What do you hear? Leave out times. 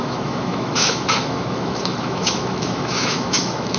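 Mouth sounds of eating boiled crab: sucking and smacking on a crab leg to draw the meat out, heard as irregular soft clicks and crackles, about a dozen in all.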